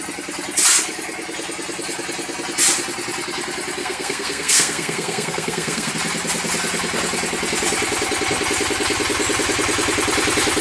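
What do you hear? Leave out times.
Concrete-block press running, its vibrator motor humming steadily as it shakes the mould to compact the concrete.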